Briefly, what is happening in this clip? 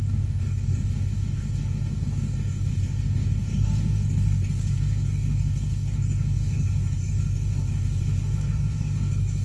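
A 1965 Ford Mustang's 289 small-block V8 on a Fitech Go Street EFI idling steadily, warming up after a cold start.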